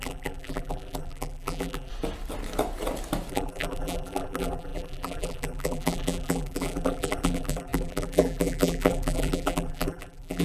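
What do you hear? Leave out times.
Wooden spoon beating a cake mixture of creamed butter, sugar and egg in a glass bowl.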